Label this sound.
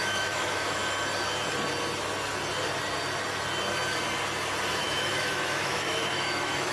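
robot vacuum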